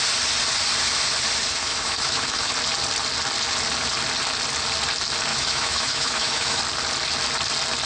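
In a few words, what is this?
frying food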